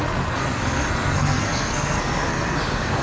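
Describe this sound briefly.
Steady outdoor background noise with a low rumble like distant traffic, and a few faint, short high chirps.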